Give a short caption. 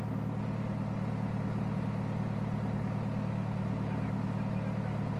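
A heavy vehicle's engine idling steadily.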